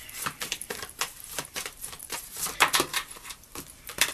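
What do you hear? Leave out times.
A deck of divination cards being shuffled by hand: irregular crisp flicks and snaps of the cards.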